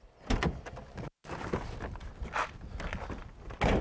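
A car door, on a Volkswagen Beetle, being worked. There is a sharp double click about half a second in, then a heavy thud of the door shutting just before the end, the loudest sound.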